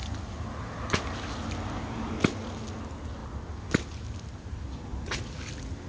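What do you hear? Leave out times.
Lawn sprinkler spraying.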